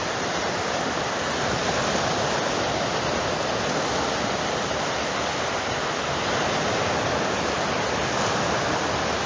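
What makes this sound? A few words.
sea waves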